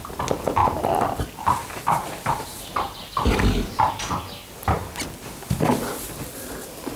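A pony rolling in its stable bedding and scrambling back to its feet: irregular rustling and scraping of bedding with knocks of hooves, and a heavy thump about three seconds in.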